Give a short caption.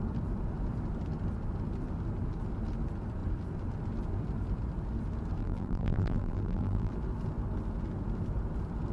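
Honda Fit driving at speed on a wet expressway, heard from inside the cabin: a steady low rumble of tyres on the wet road and the running engine.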